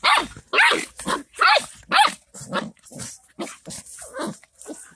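Mother dog and puppy play-fighting, giving a quick run of short barks and yelps about two a second. The calls are loud and high in the first couple of seconds, then become softer and lower.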